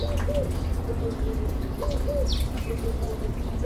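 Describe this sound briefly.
A dove cooing.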